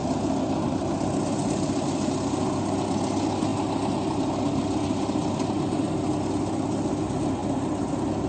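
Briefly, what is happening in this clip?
FMWorld WD 102pro rice combine harvester's engine running steadily under load as the machine cuts rice, a continuous low drone.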